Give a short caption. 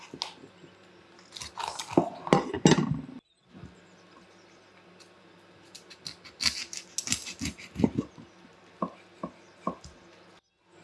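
Large kitchen knives cutting and chopping raw chicken on wooden chopping boards, in sharp knocks and taps.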